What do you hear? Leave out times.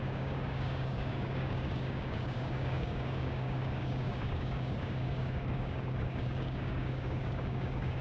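Motorcycle engine running at a steady cruising speed, a constant low drone that holds one pitch, under a rush of wind and road noise.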